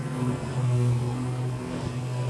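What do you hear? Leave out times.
BigDog Trooper stand-on mower running while cutting tall weeds: a steady engine hum over a wide hiss from the spinning blades and grass, the engine note fading and returning a few times.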